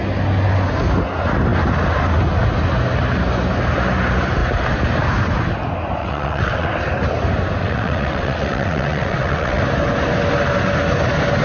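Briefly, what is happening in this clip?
Steady multi-lane expressway traffic: the tyre and engine noise of many passing cars and trucks.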